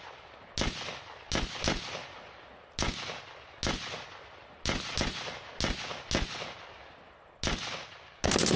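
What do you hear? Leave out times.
Pistol gunshots, about thirty sharp cracks each with a short ringing tail, fired singly at uneven intervals and sometimes in quick succession.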